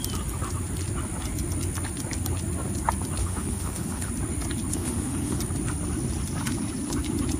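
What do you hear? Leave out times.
Footsteps of a person and two dogs walking on a paved path, as faint irregular taps over a steady low rumble.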